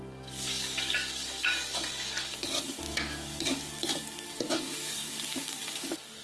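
Sliced onions, chillies and garlic sizzling as they are stir-fried in a wok, starting about half a second in. A spoon scrapes and taps against the pan many times as it turns them.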